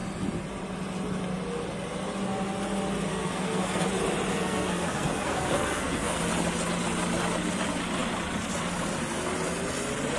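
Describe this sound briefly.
Diesel engine of a JCB 540-170 telehandler (110 hp JCB engine) running steadily, its pitch rising and falling at times, with a few knocks.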